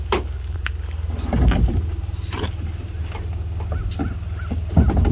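Plastic kayak hull knocking and bumping against the Thule Hull-a-Port Aero J-cradles on a truck roof rack as it is lifted and settled into place: a string of short knocks, with a heavier thump about five seconds in, over a steady low rumble.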